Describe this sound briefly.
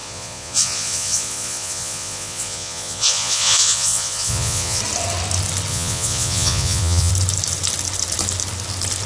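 Vadas of ground sprouted mung and moth beans deep-frying in hot oil in a steel kadai.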